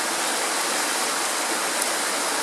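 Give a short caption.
Mountain stream rushing over rocks in shallow white-water riffles: a steady, unbroken wash of water noise.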